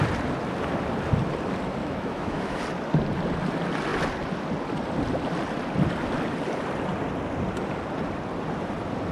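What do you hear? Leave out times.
River rapids rushing and splashing around a kayak, a steady wash of water noise with wind buffeting the microphone.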